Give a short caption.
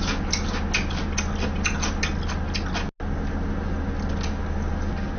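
Close-miked chewing of a bite of pizza crust.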